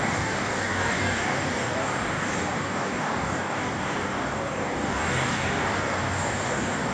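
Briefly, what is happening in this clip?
Steady rumble of distant city traffic, a continuous even hum with small swells.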